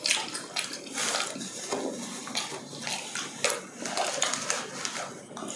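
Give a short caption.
Close-up eating-by-hand sounds: irregular wet clicks, smacks and crackles, with disposable plastic gloves rustling as they are taken off.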